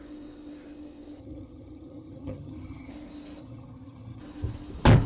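A steady low hum, then a light knock and, just after it, a single heavy slam near the end.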